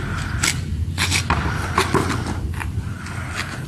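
A basketball bouncing on an asphalt street a few times at irregular intervals, short dull thuds with the clearest pair about two seconds in.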